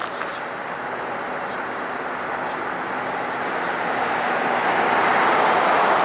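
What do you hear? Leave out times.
A vehicle passing on a nearby road.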